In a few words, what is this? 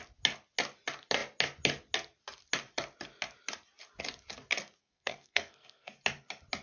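spoon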